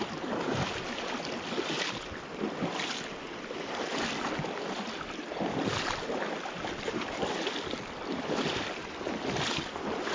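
Fast river current rushing and splashing around wading legs, swelling in irregular surges about every second.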